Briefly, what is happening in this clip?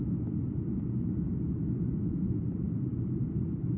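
Steady low cabin rumble inside a Boeing 737 MAX 9 in flight: the CFM LEAP-1B engines and the airflow over the fuselage during the descent.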